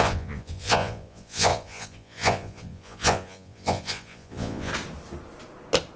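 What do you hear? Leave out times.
Kitchen knife cutting bell peppers on a wooden cutting board.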